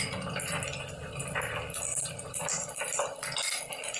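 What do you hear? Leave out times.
A metal spoon clinking and scraping against a small glass bowl in a run of irregular light taps, as tomato ketchup is scraped out into a frying pan.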